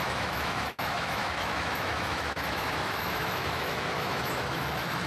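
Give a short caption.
HO scale model trains running on the layout track: a steady rolling hum of wheels and motors with faint high-pitched squeaks.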